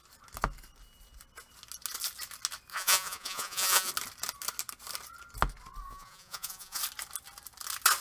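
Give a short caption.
Foil trading-card packs being torn open and crinkled by hand, in repeated short ripping and rustling bursts.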